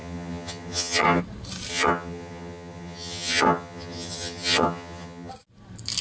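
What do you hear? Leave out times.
Cleaver slicing a red onion on a thick wooden chopping board.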